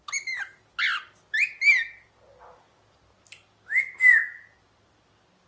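Cockatiel whistling a string of short, gliding whistled notes in quick bursts, with the loudest, longest note near the end.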